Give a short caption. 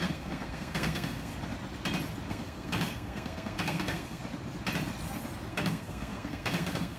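Intermodal freight train rolling past, flatcars loaded with highway trailers: a steady rumble with rhythmic clickety-clack as the wheels pass over the rail joints.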